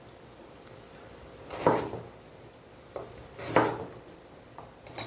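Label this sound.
knife chopping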